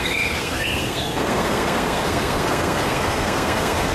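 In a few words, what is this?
wind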